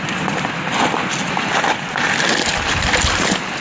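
Footsteps of people walking along an overgrown dirt path: irregular steps over a steady outdoor hiss.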